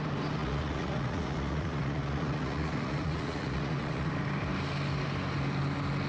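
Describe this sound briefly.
Diesel engine of a 5.5-tonne farm-based pulling tractor running hard and loud as it drags a weight-transfer sled.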